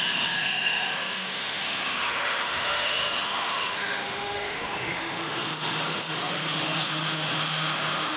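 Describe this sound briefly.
Several Cadet 9 go-karts' small two-stroke engines buzzing as a pack races round the track, their pitches rising and falling as the drivers come off and back on the throttle.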